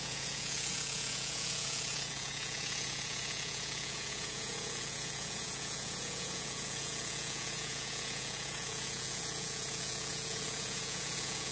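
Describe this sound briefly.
Pressure washer's engine running steadily under the continuous hiss of high-pressure water spraying from a rotary surface cleaner onto concrete.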